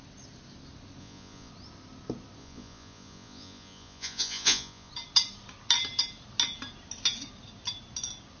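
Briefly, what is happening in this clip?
Metal spoon and glassware clinking: scattered light clinks of glass on glass and glass on the tabletop.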